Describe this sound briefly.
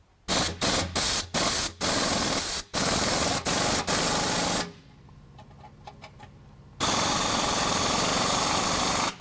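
Impact wrench hammering as it runs skid-plate bolts down tight.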